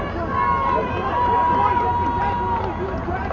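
Voices of players and spectators at an outdoor soccer game: scattered, overlapping talk and calls, with a long steady tone held for about two seconds starting just under half a second in.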